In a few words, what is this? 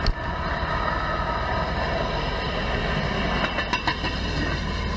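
railroad speeder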